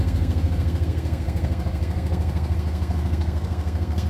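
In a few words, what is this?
engine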